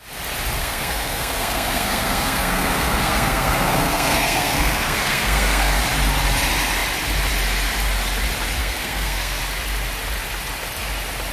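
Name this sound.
rain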